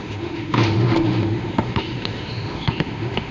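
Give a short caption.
Basketball being dribbled on a hard outdoor court: a run of sharp, irregularly spaced bounces.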